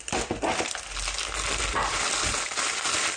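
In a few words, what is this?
plastic packaging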